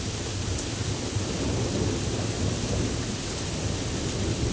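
Steady rain, with a low rumble of thunder rolling in about halfway through and growing louder toward the end.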